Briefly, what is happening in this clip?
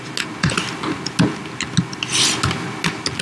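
Computer keyboard being typed on in short, irregular bursts of faint key clicks with pauses between.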